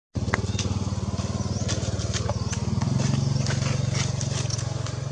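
A small engine running steadily, a low even hum, with scattered sharp crackles of dry leaves over it.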